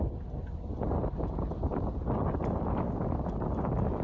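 Strong wind buffeting the phone's microphone, a dense low rumble that swells and eases in gusts.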